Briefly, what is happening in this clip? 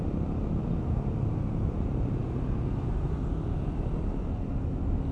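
Motorcycle riding through city traffic: a steady rush of wind on the camera microphone over engine and road noise.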